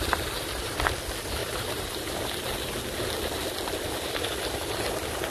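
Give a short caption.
Bicycle tyres rolling over a gravel towpath: a steady crunching crackle of small stones.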